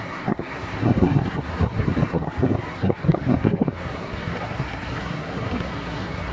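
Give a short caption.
Motorcycle and truck engines with road noise, the microphone buffeted by wind in irregular gusts.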